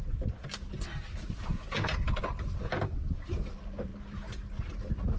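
Wind buffeting the microphone aboard a small fishing boat at sea, with a few sharp knocks, the loudest about one and a half seconds in.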